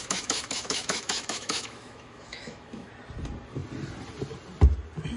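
Hand trigger spray bottle squirted rapidly to mist a ball python's tub, a quick series of hissing sprays at about five a second that stops about one and a half seconds in. Low handling noises follow, then a single loud thump of the plastic tub being moved in its rack about four and a half seconds in.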